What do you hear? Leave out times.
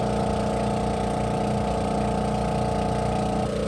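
The engine of a motorized outrigger boat (bangka) running steadily at cruising speed, with water spray hissing along the hull.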